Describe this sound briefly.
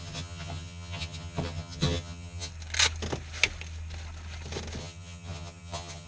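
Scattered clicks, knocks and rustling of paper and gear being handled in a small aircraft cockpit, over a steady low hum.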